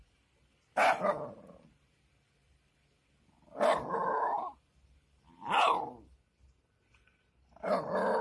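Shiba Inu barking four times, about two seconds apart; the second and fourth barks are longer and drawn out.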